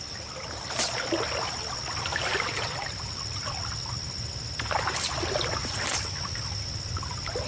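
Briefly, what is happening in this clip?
A person in waders wading through a shallow creek, the water swishing and splashing around his legs with each stride. A few sharp knocks sound.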